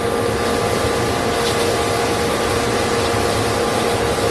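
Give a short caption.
A machine running steadily.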